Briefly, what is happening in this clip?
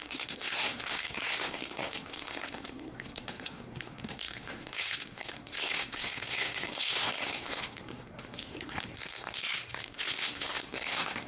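Foil wrappers of Upper Deck Goodwin Champions trading card packs being peeled open and crinkled by hand, one pack after another, in repeated bursts of crackling with short pauses between them.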